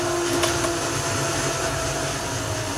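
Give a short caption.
205 series 1000 subseries electric train running on the rails, its motor whine slowly falling in pitch as it slows for the next station, over a steady rumble of wheels on track.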